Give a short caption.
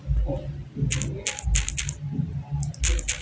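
Typing on a keyboard.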